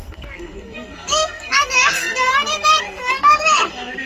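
Young children speaking in high-pitched voices, starting about a second in and stopping just before the end.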